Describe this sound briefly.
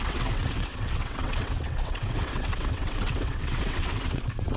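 Wind rushing over the camera microphone together with mountain bike tyres rolling down a rocky, slate-strewn trail, a steady loud rumble broken by frequent knocks and rattles from the bike hitting rocks.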